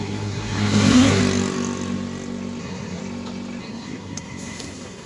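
A small vehicle's engine heard from inside the cabin, swelling as it revs about a second in, then settling back to a steady run that grows a little quieter near the end.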